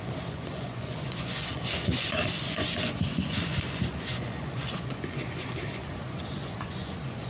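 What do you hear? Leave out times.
Paintbrush bristles brushing and scraping tempera paint across paper, in faint scattered scratchy strokes with quiet gaps between.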